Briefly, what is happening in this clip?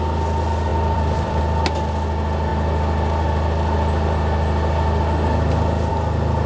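Kubota RTV520 utility vehicle's engine idling steadily with a constant high whine, while the electric lift lowers the front plow blade.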